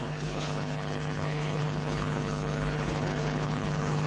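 A steady hum with a buzzy edge, holding one pitch throughout.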